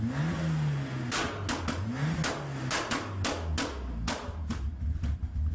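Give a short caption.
Ford Escort Cosworth's turbocharged 2.0-litre four-cylinder rally engine, stationary, idling and blipped in three bursts of two or three quick revs, each burst set off with a volley of sharp exhaust bangs and pops.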